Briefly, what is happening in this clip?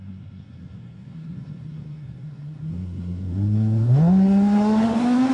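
Single-turbo Toyota Aristo with a custom 3.5-inch stainless exhaust and one HKS silencer: a steady lower engine note.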